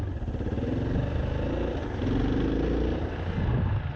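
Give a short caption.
Off-road motorcycle engine running.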